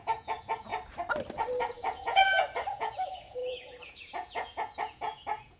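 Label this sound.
chicken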